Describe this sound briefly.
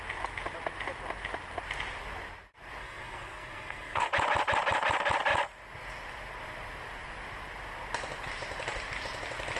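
Cyma AK-47 airsoft electric gun firing in full auto: five short bursts of rapid clattering shots.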